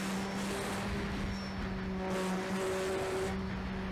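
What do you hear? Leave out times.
RC model plane's motor and propeller running steadily at a high, even drone, heard from aboard the plane.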